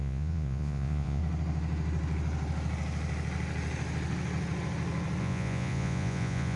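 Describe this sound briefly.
Mitsubishi-engined diesel generator set in a soundproof canopy, started from its controller.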